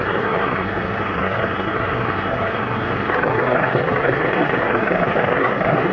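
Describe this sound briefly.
Case tractor engine idling steadily.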